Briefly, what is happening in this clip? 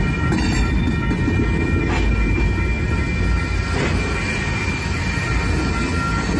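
Freight train's covered hopper cars rolling past at a grade crossing.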